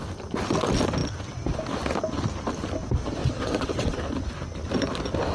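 Footsteps of hikers climbing a rocky mountain trail: irregular steps and scuffs, with a sharper knock about half a second in.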